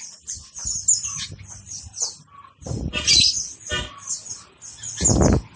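Many caged songbirds chirping in quick, short, high calls, with two louder dull thumps about three seconds in and near the end.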